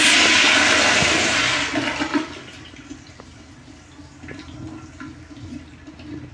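Tankless wall-hung toilet with a push-button flushometer valve flushing: a click as the button is pressed, then a loud rush of water for about three seconds that drops to a quieter trickle as the bowl refills.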